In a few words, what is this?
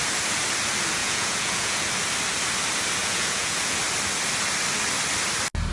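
waterfall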